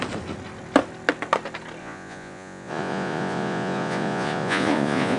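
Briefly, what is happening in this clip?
Skateboard slam: the board and rider clattering off a satellite dish and hitting the pavement in a burst of sharp knocks.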